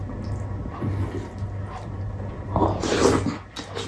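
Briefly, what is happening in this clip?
Close-up mouth sounds of eating sinigang by hand: soft chewing and smacking.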